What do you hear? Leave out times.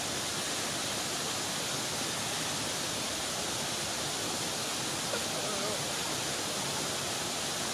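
A small waterfall running steadily, an even hiss of falling water with no breaks.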